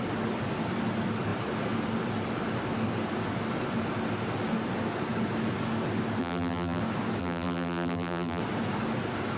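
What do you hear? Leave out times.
Steady rumbling noise with a constant low hum, even in level throughout, with no distinct knocks or passing events.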